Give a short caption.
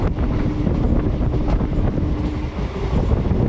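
Kolkata suburban electric multiple unit (EMU) train running at speed, heard from its open doorway: a steady rumble and rattle of wheels on track with occasional clicks.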